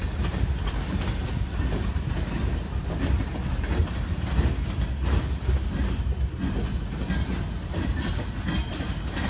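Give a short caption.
Freight train cars rolling steadily past: a continuous heavy low rumble with clacking as the wheels cross rail joints.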